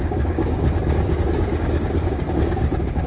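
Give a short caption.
Antonov An-2's nine-cylinder ASh-62 radial engine running just after a cold start, heard from outside with a dense, rough sound.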